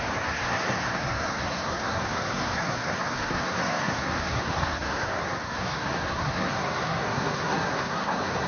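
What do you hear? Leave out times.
A hailstorm with hail and heavy rain pelting down: a loud, steady, dense hiss of countless impacts that holds unchanged throughout.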